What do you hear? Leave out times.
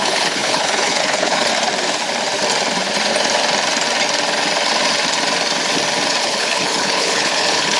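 Construction machinery at work: the diesel engines of tracked hydraulic excavators and a dump truck running steadily together, with a rattling edge and engine notes that shift slowly as the machines load and move.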